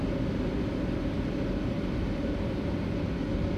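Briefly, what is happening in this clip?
Car wash machine running over a stationary car, a loud, steady whirring drone heard from inside the car.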